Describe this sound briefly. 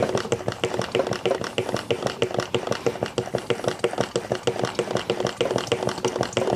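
Hand pump on a fluid bottle being worked to push transmission fluid up a hose into a ZF 6HP26 automatic transmission.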